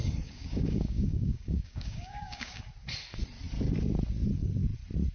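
Mountain bikes rolling down a dirt trail, under a gusty low rumble of wind on the microphone, with a sharp click about three seconds in.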